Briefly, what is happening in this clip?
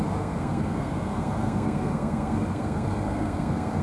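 Inside an InterCity 225 passenger coach at speed: steady rumble of steel wheels on rail with a low hum. A brief run of clicks and knocks.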